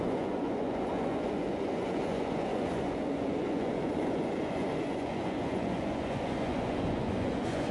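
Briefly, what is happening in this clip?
Long freight train of covered hopper wagons rolling past close by: a loud, steady rumble and clatter of steel wheels on the rails.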